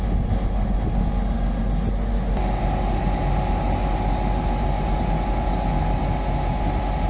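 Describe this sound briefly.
Heavy vehicle engine running steadily with a low hum.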